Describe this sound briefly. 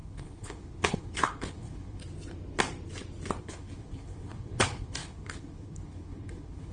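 Oracle card deck shuffled by hand.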